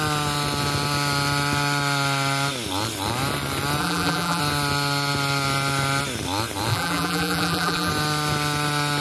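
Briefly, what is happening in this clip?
Two-stroke chainsaw cutting lengthwise along an old coconut palm trunk at high revs.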